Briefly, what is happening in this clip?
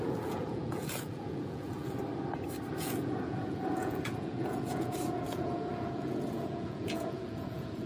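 Shovel digging and scraping through loose garden soil, with the soil tipped into a wheelbarrow. Several sharp knocks come through it, about five in all, as the shovel strikes something hard.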